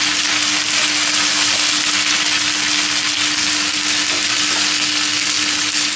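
Marinated chicken pieces shallow-frying in hot oil in a nonstick pan, a steady dense sizzle with fine crackling. A low steady hum runs underneath, and the sizzle cuts off abruptly near the end.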